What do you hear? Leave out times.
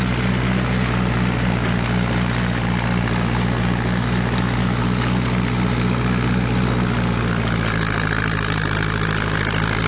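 Ferguson FE35 tractor engine running steadily.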